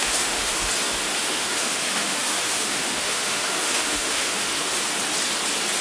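Steady rain falling: an even hiss with faint scattered drop ticks and a few soft low thumps.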